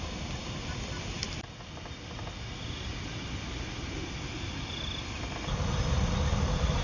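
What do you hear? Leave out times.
Outdoor background noise.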